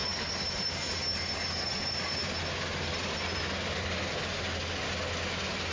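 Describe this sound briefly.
Steady din of heavy machinery: a Kobelco hydraulic excavator's diesel engine and a stone crushing/screening plant running together, with a constant low hum.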